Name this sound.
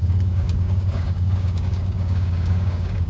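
UTV engine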